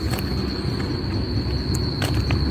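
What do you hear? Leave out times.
Crickets chirring in one steady, unbroken high-pitched trill over a louder low rumble, with a few scattered faint clicks.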